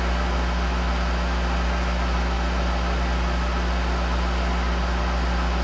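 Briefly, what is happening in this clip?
1983 Monarch 10EE lathe running, a steady low hum that does not change.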